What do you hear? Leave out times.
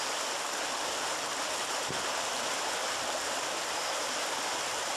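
Shallow stream running over stones.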